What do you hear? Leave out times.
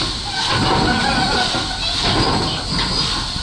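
Steam engine built in 1868 for the paddle steamer Antrim, now driving the slipway winch, running slowly.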